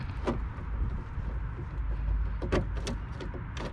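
Scattered metal clicks and knocks from a power window motor and regulator assembly being worked loose inside a car door: one click about half a second in, then several sharp ones in the second half, over a low steady rumble.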